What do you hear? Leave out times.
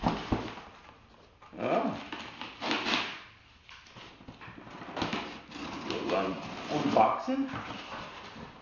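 Cardboard shipping box being opened by hand: packing tape tearing and cardboard flaps rustling and scraping in short irregular bursts.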